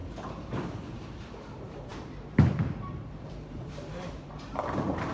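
A bowling ball thuds onto the lane as it is released, about two and a half seconds in, then rolls, and a crash of pins follows about two seconds later.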